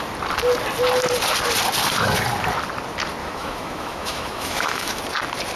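Two dogs, a puppy and a larger dog, playing rough on grass. One dog gives a short vocal sound about two seconds in, and there is scuffling and footfalls later.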